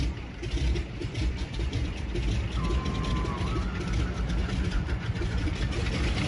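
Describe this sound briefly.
Radial engines of a 1928 Ford Tri-Motor running just after a cold start.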